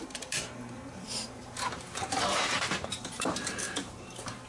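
A switch clicks about half a second in and a steady low mains hum starts: the bench power supply coming on. Scattered light clicks and knocks of handling on the workbench follow.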